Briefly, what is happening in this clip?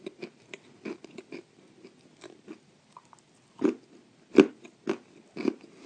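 Close-miked biting and chewing of dry edible clay chunks: a dense run of sharp, crisp crunches and crackles.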